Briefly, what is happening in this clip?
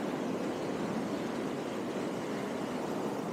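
Sea surf washing over shallow rocks, a steady rushing.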